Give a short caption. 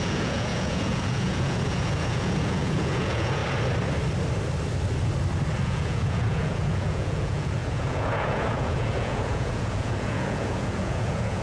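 Airliner engines running loud.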